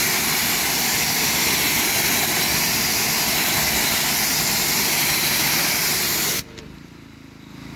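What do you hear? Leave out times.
Pressure washer running, its spray gun with a foam cannon hissing as it sprays soap, over a steady motor hum. The sound comes in several cut-together stretches with a few clicks.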